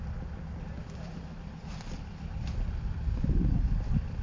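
Wind buffeting the microphone: a gusty low rumble that swells about three seconds in, with a couple of faint clicks.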